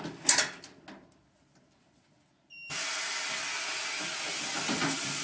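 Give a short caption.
Lamb weighing and sorting crate at work: a few knocks.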